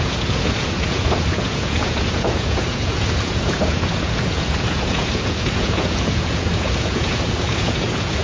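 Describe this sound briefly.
Steady rain falling, a constant even hiss.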